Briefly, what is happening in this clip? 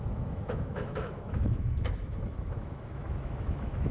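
Case IH tractor's diesel engine running steadily while reversing to a forage wagon.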